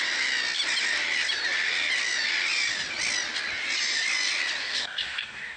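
Dense chorus of many overlapping bird calls from a nesting colony of white-faced ibises, squawking calls over a steady background din.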